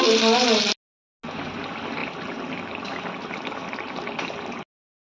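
Hot oil sizzling around egg patties frying in a wok for about the first second; after a brief gap, a curry gravy bubbling and popping as it simmers, which stops abruptly near the end.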